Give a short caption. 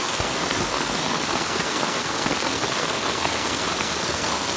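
Heavy rain falling steadily onto a paved road and garden plants: a dense, unbroken hiss of rain.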